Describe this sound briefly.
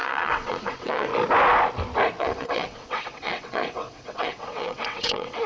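Rough animal-like growls and panting, mock gorilla sounds.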